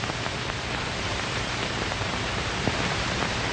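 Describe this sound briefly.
Steady static hiss with a faint low hum, growing gradually louder.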